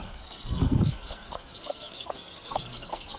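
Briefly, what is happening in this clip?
Young chicks peeping in a dense run of short, high, falling chirps.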